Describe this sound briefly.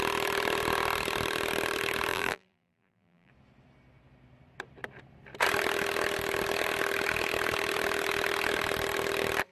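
Porter-Cable 20-volt half-inch cordless impact wrench driving a long lag screw into a wooden beam.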